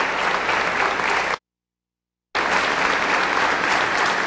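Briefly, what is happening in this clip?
Audience applauding steadily and at length in a large hall.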